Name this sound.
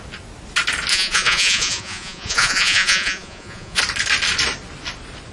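LEGO bricks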